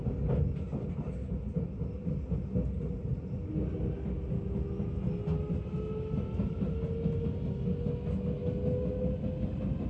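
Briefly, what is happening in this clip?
Kawasaki Nippon Sharyo C751B metro train running, heard from inside the carriage: a steady rumble of wheels on rail.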